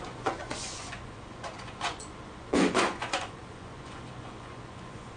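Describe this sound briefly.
Small hard objects being handled and rummaged through.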